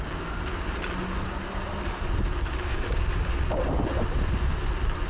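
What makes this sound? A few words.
wind noise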